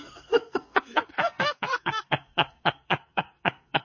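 A person laughing in a long string of quick, rhythmic bursts, about five a second, tapering off near the end.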